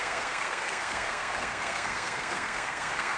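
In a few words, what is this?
applause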